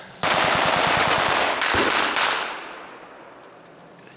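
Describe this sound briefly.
Automatic gunfire from blank-firing weapons in a forest battle.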